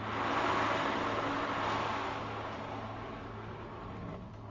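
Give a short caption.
Ocean drum.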